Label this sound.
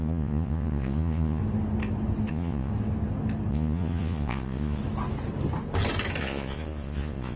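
hum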